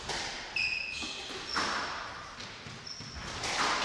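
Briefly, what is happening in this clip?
Sports shoes squeaking briefly and repeatedly on a wooden squash court floor, with scattered footsteps and the knocks and thuds of a squash ball.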